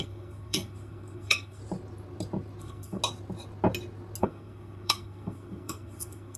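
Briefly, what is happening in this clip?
Metal knife and fork cutting a soft baked zucchini slice on a plate, the cutlery clicking and tapping against the plate in a series of light, irregular clicks.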